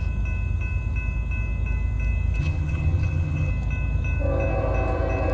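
Grade crossing bell ringing steadily at about three strokes a second over a low rumble; about four seconds in, the horn of the approaching Norfolk Southern intermodal train's lead locomotive starts sounding, a sustained chord that becomes the loudest sound.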